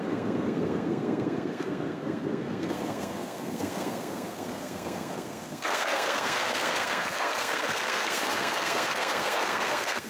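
Strong wind buffeting the microphone as a low rumble. About five and a half seconds in it turns into a louder, hissing sandstorm gust, with tent fabric flapping and fluttering rapidly.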